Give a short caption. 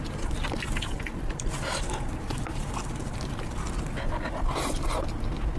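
Close-miked eating sounds: wet chewing and lip smacks, with irregular squelches and clicks as plastic-gloved hands pull apart a braised sheep's head in chili broth.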